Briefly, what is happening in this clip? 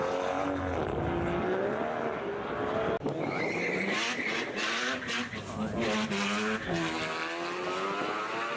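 Drag racing cars' engines revving hard, the pitch climbing and falling again and again, with tyres squealing through a burnout.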